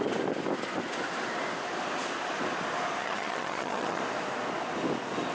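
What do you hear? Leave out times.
Three Canadian National GE diesel locomotives running light, passing close below and drawing away: steady engine and wheel noise.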